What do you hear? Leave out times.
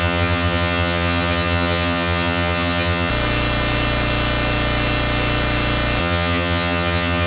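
Steady electrical mains hum and buzz, unchanging throughout, from the EIKI SNT-0 sound projector's audio output playing a film with no sound track.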